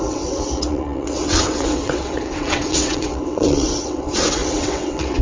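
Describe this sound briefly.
Pages of a paper coloring book being turned and handled: soft, scattered rustles with a few light knocks.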